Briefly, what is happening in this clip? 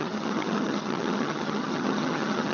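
Steady running noise of a moving vehicle heard from inside it: an even rumble and rushing.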